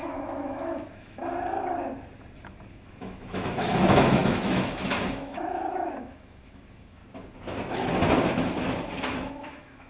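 Pomeranian puppy making short, high whimpering growls, three in all, with two longer, louder noisy sounds between them, one in the middle and one near the end.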